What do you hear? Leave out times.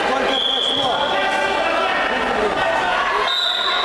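Referee's whistle blown in three short, steady blasts.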